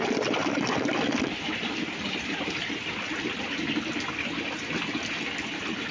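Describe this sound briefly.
A stream of rainwater from the roof pouring and splashing into a full water tank, with rain pattering on the water's surface.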